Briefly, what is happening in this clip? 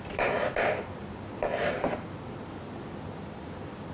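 A knife cutting through a firm raw eggplant on a wooden chopping board in short bursts of quick crunchy strokes, with a few sharp knocks of the blade on the board.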